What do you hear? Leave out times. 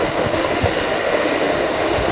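Sea surf: small waves breaking and washing up the shore, a steady rushing that swells slightly as each wave breaks.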